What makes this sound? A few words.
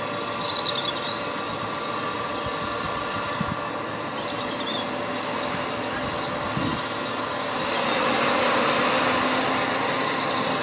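diesel engine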